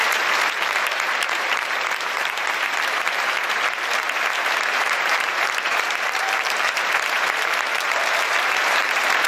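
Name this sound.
audience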